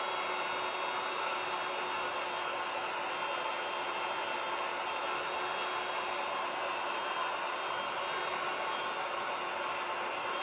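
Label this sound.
air pump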